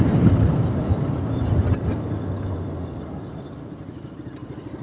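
Bajaj Pulsar RS200 single-cylinder motorcycle engine running while the bike rides along, with wind rushing on the microphone. The sound grows quieter over the first few seconds.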